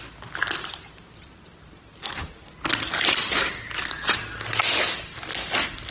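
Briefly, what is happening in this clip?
Hands squeezing and kneading a large mass of sticky mixed glitter slime, with wet crackling and popping as air pockets squash out.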